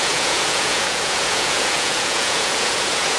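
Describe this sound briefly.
River water rushing steadily over a shallow rocky ledge in white-water rapids.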